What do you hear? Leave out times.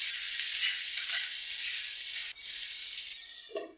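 Chopped bell peppers and green beans sizzling in butter in a nonstick frying pan, stirred with a spoon.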